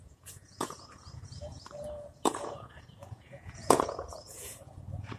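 Tennis ball struck by a racket and bouncing on a hard court: a few sharp pops spaced a second or more apart, the loudest about three and a half seconds in, with lighter taps between.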